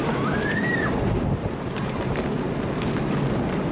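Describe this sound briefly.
Steady rush of wind and sea from a large ferry under way, with wind buffeting the microphone.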